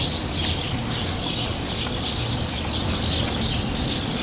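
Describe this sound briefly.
Many small birds chirping throughout.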